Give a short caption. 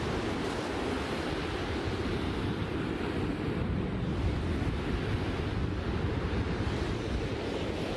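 North Sea surf breaking on a sandy beach: a steady wash of waves that swells and ebbs, with some wind on the microphone.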